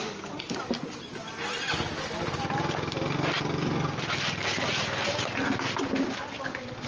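Baby macaque crying out in shrill calls while its mother handles it roughly during weaning, with sharp clicks and scuffles in clusters near the start and again late on. A low steady hum swells and fades in the middle.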